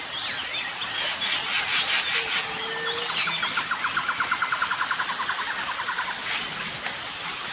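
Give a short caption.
Birds chirping over a steady high insect trill.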